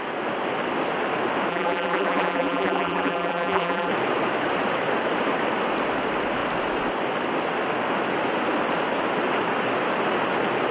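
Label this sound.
water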